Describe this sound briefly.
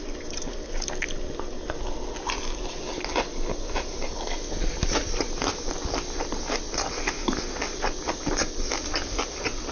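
Close-miked chewing and biting of food, with wet mouth sounds and crunching, in a steady run of small clicks.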